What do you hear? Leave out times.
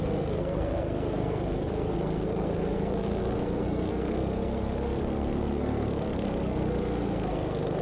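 Go-kart's small engine running loud at racing speed, its pitch rising and falling as it accelerates and slows for the corners.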